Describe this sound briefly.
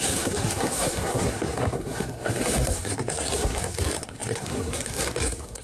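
Hands rummaging through a zippered purse.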